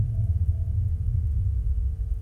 contact microphones on the barded wire guarding some warm water pipes